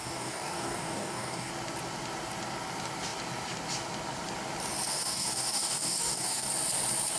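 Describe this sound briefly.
Belt grinder running a 1-inch leather stropping belt backwards, with the steady hiss of a knife edge rubbing against the leather to strop off the burr.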